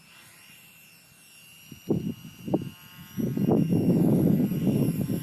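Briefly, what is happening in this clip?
Blade mCP X micro RC helicopter flying at a distance: a faint high motor whine from its brushless main motor and twin tail motors, rising and falling in pitch as it manoeuvres.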